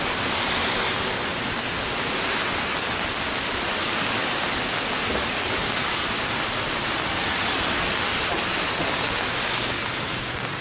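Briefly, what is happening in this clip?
Rain falling steadily, an even hiss of drops on the surfaces around.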